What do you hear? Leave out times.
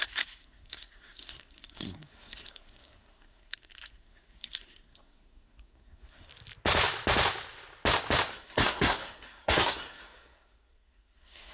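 Outgoing machine-gun fire.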